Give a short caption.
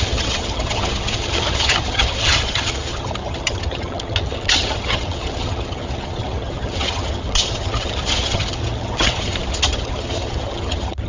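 Dry dead branches rustling and cracking as they are pulled from a brush pile for firewood, with several sharp snaps.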